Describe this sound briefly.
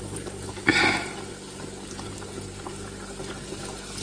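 Hot oil bubbling and sizzling steadily in an electric deep fryer as battered pollock fillets fry, over a low steady hum. A few light knocks and clinks come through.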